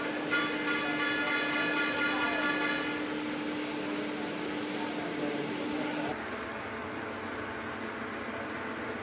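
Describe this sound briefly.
CNC lathe running with a steady machine hum and a high whine of several even tones.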